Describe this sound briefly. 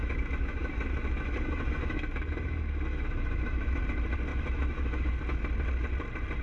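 Onboard go-kart engine running.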